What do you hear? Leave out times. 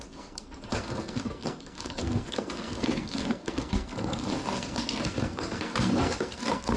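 Cardboard box flaps being pulled open and crumpled brown packing paper rustled and dug through.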